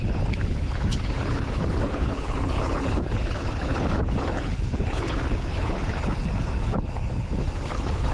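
Wind buffeting the microphone of a mountain biker's POV camera during a descent: a loud, steady low rumble with scattered sharp clicks. It fades out near the end.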